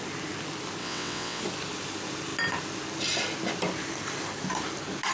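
Chicken masala sizzling steadily in a pressure cooker, then a handful of sharp knocks and clinks against the pot with some scraping as potato chunks go in and are stirred. The loudest knock comes near the end.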